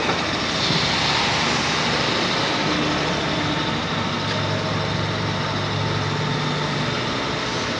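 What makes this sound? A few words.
milling machine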